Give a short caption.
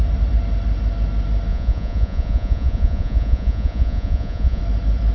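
Kansas City Southern diesel-electric locomotives approaching slowly, their engines giving a steady low rumble that pulses slightly in loudness.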